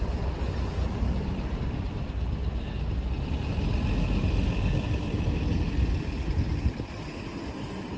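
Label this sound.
bus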